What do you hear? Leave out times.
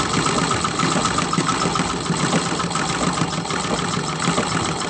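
Sewing machine running steadily at speed, stitching a quilt.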